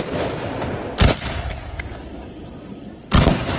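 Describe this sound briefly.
Consumer aerial fireworks bursting overhead: a long, irregular string of sharp bangs, some in quick pairs and clusters.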